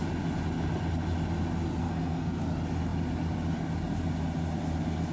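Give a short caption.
Diesel engine of a Yanmar AW70V rice combine harvester running steadily as the machine tracks through deep paddy mud.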